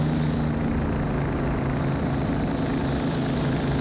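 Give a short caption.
1972 Sanger shovelnose hydroplane's engine running under way, heard from on board.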